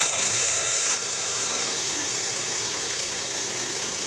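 Datsun car engine just fired up on a freshly installed battery: it runs louder for about a second, then settles to a steady idle.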